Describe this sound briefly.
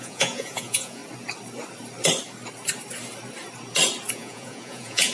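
Eating sounds at a table.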